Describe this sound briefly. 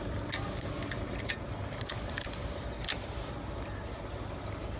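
Fishing tackle being handled: scattered sharp clicks and a few short rustles as the line and spinning reel are worked, over a steady low rumble.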